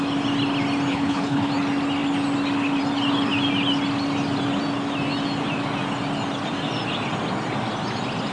Olsztyn, Polska - Track lake - land side
Polska, European Union, 13 April 2013